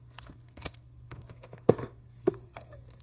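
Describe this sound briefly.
Shrink-wrapped cardboard box of trading cards being handled on a tabletop: plastic wrap crinkling, with a string of sharp knocks and taps.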